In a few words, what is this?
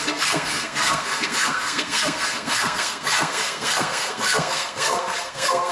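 handsaw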